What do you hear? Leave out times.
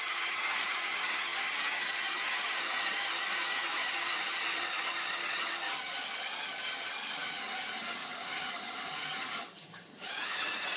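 Electric motors and plastic gear trains of a Lego Technic 42100 Liebherr R 9800 excavator whining as the boom and bucket move. The whine starts after a short pause and runs steadily with its pitch slowly sinking.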